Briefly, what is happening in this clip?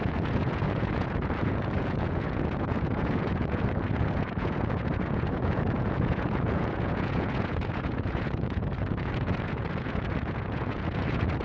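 Steady wind rushing over the microphone aboard a moving sightseeing boat, with the boat's engine and the rush of water underneath.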